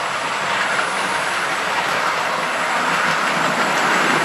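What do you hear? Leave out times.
Hornby 00 gauge LNER P2 model steam locomotive and its four coaches running along the track: the steady running noise of the model's motor and wheels on the rails, growing louder as the train approaches.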